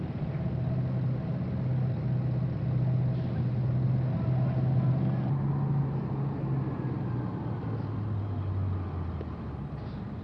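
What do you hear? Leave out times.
A large engine running steadily with a low drone.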